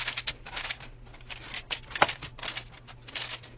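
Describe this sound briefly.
A plastic spatula scraping and tapping on a parchment-lined baking sheet, with the paper crinkling, as baked broccoli-cheese bites are flipped one by one: short, irregular clicks and scrapes.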